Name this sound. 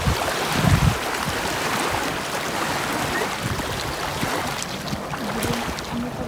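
wind and water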